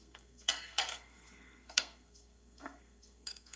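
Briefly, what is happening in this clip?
Small steel parts clinking on a sheet-steel machine table.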